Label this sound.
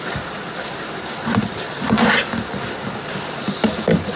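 knife cutting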